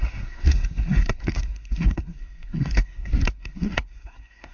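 Large rainbow trout thrashing in a landing net at the water's surface: a quick, irregular run of splashes and knocks over a steady low rumble.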